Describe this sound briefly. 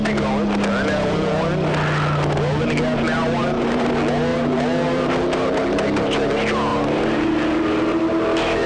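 Race car engine heard from inside the cockpit while lapping an oval. Its pitch falls and climbs again several times as the driver lifts for the turns and gets back on the throttle down the straights.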